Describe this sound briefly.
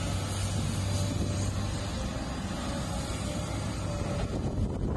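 Engine of heavy earthmoving machinery running steadily, with wind buffeting the microphone.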